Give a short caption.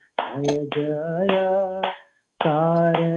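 A man singing a devotional chant, holding long notes that bend in pitch.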